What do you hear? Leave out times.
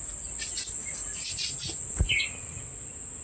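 Outdoor yard ambience.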